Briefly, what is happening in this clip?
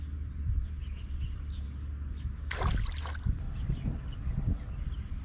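Steady low rumble with faint bird chirps.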